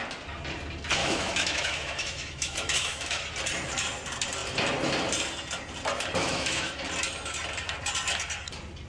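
Sheet-metal and wire-mesh rattling and clanking as tall stainless-steel patio heaters are handled and slid into a pickup bed, over a low steady hum. A louder knock comes just before the end.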